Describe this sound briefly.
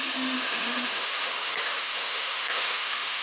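Curry sauce sizzling and frying in a nonstick wok while a wooden spatula stirs it, with a few light clicks of the spatula against the pan.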